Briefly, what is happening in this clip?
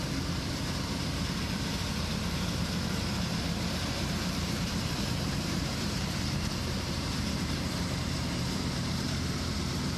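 Sambo Rosenlew 410 combine harvester at work cutting and threshing grain: a steady engine drone under the broad noise of the threshing machinery, growing gradually louder as the combine comes closer.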